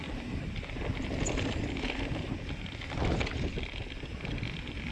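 Wind buffeting the microphone over the tyre roll and rattle of a Rocky Mountain Altitude full-suspension mountain bike riding fast down a dirt singletrack trail, a little louder about three seconds in.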